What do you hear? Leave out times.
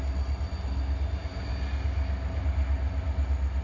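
Approaching diesel freight train led by locomotive MQT 3390: a deep, pulsing engine rumble that grows steadily louder as the locomotives draw near and start to pass.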